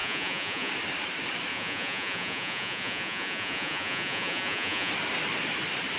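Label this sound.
rain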